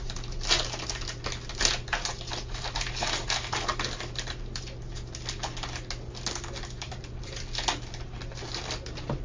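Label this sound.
card pack wrapper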